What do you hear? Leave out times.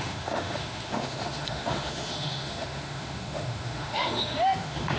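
Horse's hoofbeats: scattered, irregular knocks and thuds.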